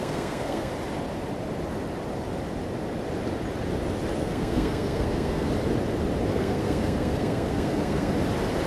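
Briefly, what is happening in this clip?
Ocean surf breaking offshore and washing up a sandy, pebble-strewn beach.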